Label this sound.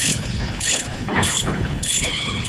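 ratchet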